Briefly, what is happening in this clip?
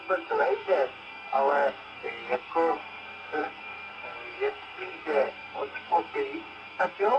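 K-PO DX 5000 CB mobile radio receiving an FM voice transmission.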